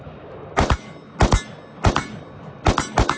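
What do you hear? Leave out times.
Rifle fire.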